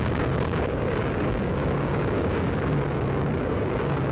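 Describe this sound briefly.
Steady wind rush on the onboard microphone of a Maxi Swift FPV flying wing as it glides with its motor throttled back, with a faint low hum that comes and goes.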